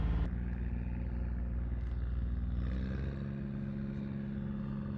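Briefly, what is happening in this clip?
Enclosed lifeboat's diesel engine running steadily, loud and low inside the cabin.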